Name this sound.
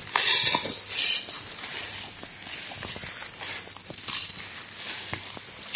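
insect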